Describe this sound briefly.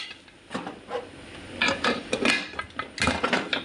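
Metal spoon scraping and knocking against a pressure cooker pot as a thick curry is stirred, in irregular clinks and scrapes.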